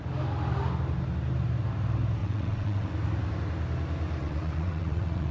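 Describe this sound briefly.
A car engine running steadily, a low hum whose pitch shifts slightly a few times.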